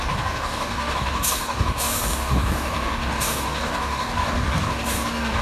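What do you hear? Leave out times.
Iveco Acco side-loader garbage truck's diesel engine running louder as it drives up and pulls in, with short air-brake hisses as it stops.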